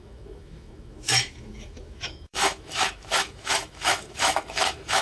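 Sliced apples being tossed in a glass bowl, a rhythmic swish of slices sliding and tumbling about three times a second, after a single sharp knock about a second in.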